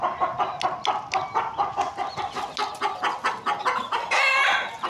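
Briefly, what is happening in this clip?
A flock of domestic chickens clucking.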